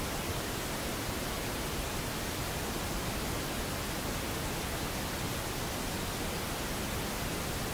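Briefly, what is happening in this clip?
Brown noise: a steady, unchanging rushing noise, heaviest in the low pitches and thinning toward the high ones.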